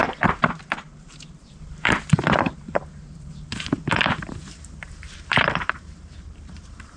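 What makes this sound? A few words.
rocks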